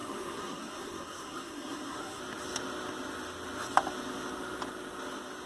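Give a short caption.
A pencil tracing over baking paper taped to a computer screen: a handful of short, sharp clicks and taps as the tip meets the screen, over a steady hum.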